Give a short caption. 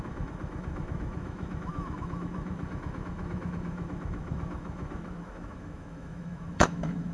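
A small engine idling steadily with a low hum.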